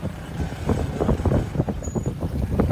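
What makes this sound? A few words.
motorcycle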